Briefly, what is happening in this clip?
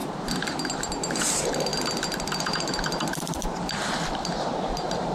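Spinning fishing reel being worked by hand.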